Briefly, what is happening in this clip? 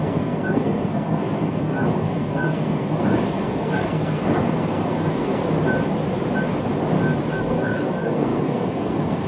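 JR West 223-series 5000-subseries electric train with a Mitsubishi IGBT-VVVF drive running at steady speed: a steady rumble of wheels on rail.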